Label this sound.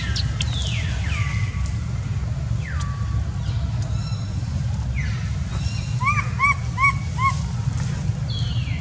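animal call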